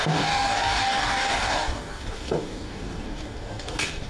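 Electric pepper mill grinding seasoning into a bowl: a steady motor whine over a gritty grinding hiss for about a second and a half. Two light clicks follow.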